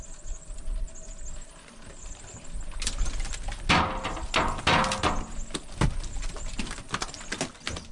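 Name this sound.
jigging machine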